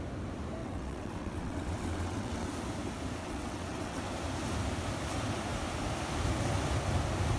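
Ocean surf washing and breaking over shoreline rocks, a steady rush that grows louder from about one and a half seconds in, with wind buffeting the microphone.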